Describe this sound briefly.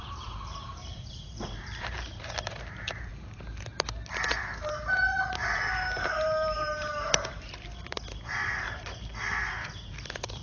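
A cat crunching dry kibble, heard as a scatter of small clicks, while birds call over and over.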